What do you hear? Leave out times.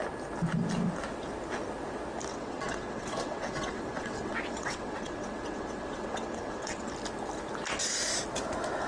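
Close-miked mukbang eating: chewing and mouth smacking on saucy ramen noodles.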